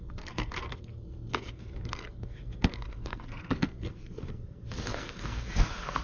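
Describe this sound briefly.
Plastic and cardboard packaging handled by hand: crinkling and rustling, with scattered clicks and taps as boxes are opened and moved.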